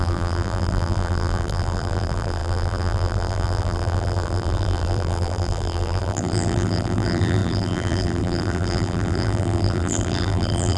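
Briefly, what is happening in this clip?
Outdoor summer ambience.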